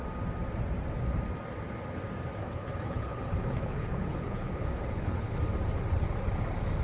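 Two-car Alstom Coradia LINT 41 diesel multiple unit running past at low speed: diesel engine rumble with a steady whine, growing a little louder as it comes closer.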